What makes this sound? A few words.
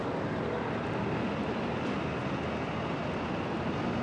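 traffic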